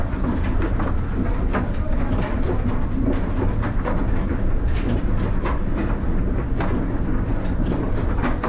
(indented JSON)
{
  "title": "Old Wooden Escalator - Macys New York, USA",
  "date": "2019-07-03 10:47:00",
  "description": "Old wooden escalator. Recorded with a Sound Devices Mix Pre and 2 Beyer Lavaliers.",
  "latitude": "40.75",
  "longitude": "-73.99",
  "altitude": "17",
  "timezone": "America/New_York"
}